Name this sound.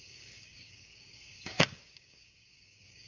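arrow impact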